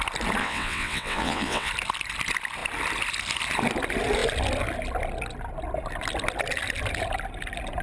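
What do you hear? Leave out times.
Rushing, sloshing seawater heard underwater through a submerged camera's housing.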